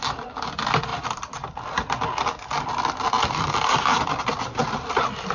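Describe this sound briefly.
Crinkling and rustling of the plastic and cardboard packaging of a Funko Pop figure being handled, a dense, irregular run of small clicks and crackles.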